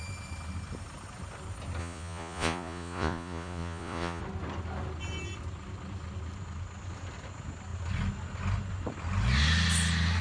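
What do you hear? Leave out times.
Diesel dump-truck and excavator engines running steadily.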